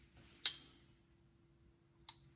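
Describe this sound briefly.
Light kitchen handling sounds as minced garlic is taken from a glass jar and dropped into a Dutch oven.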